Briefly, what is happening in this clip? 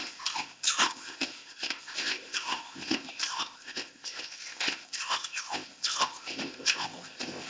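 Hard clear ice being bitten and chewed: a continuous run of sharp cracks and crunches.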